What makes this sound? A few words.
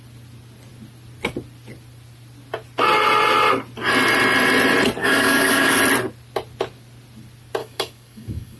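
cutting machine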